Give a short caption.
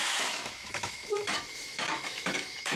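Corded reciprocating saw cutting a notch into a motorcycle skid plate.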